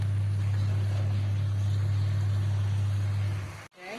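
A loud, steady low hum over the fainter sizzle and bubbling of chili sambal cooking in a pan. The hum cuts off abruptly near the end.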